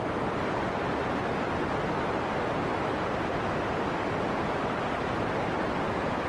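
Steady, even rushing hiss of steam jetting out of a volcanic fumarole vent.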